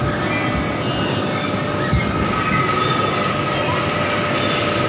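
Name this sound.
playground ambience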